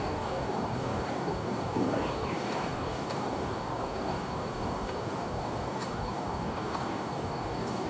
cathedrale de cadiz, en el bajo
cathedrale de cadiz, bajo, Kathedrale, Grabkammern, andalucia, schritte, flüstern